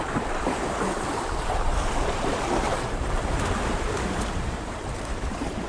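Steady wind and surf noise: ocean waves washing against the jetty rocks, with wind buffeting the microphone, and a few faint clicks.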